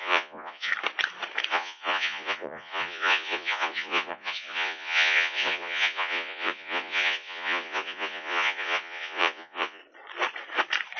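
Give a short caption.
Close-miked crunching and chewing of frozen layered ice cake: a dense, irregular run of crackling crunches.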